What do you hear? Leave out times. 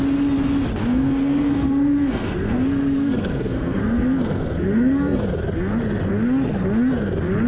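Snowmobile engine revving hard in deep powder.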